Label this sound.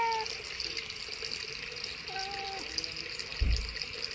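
cat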